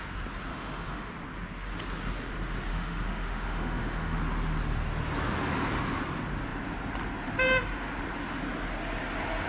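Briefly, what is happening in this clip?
Road traffic passing close by: several motor vehicles go by one after another, each swelling and fading.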